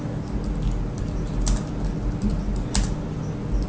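Computer keyboard keys clicking in an irregular run as a terminal command is typed, with two louder keystrokes about one and a half and three seconds in, over a low steady hum.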